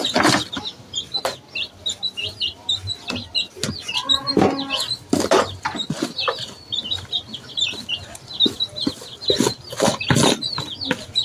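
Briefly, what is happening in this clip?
Wooden stick knocking and scraping at irregular intervals in a plastic basin as maize flour is worked into mashed ripe bananas, with chickens clucking and small birds chirping around.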